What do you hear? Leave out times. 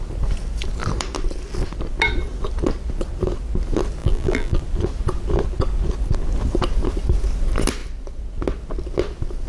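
Close-miked biting and chewing of gummy and jelly candy: a dense, irregular run of small clicks and crunches.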